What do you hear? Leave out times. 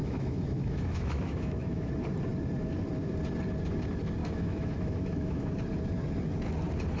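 Cabin noise of a Boeing 767-400ER on final approach: a steady low rumble of engines and airflow.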